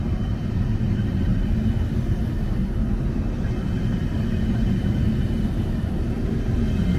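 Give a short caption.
Train rumbling steadily on the tracks.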